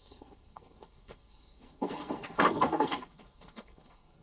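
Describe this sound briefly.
Scattered knocks and clacks of wooden stool parts being picked up and set down on a wooden workbench during glue-up.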